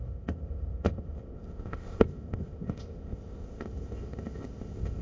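A few sharp clicks and knocks from a screwdriver working the screws at the bottom of a car's glove box under the dashboard, the loudest a little after one and a half seconds in, over a low steady hum.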